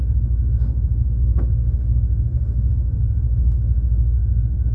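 Steady low rumble of ship's machinery carried through the cabin, with a faint steady whine above it and a couple of faint clicks about a second and one and a half seconds in.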